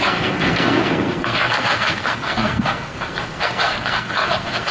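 Kitten scrabbling on a metal wire cage door as it clambers down, the door rattling and its claws scraping on the bars in several short bursts.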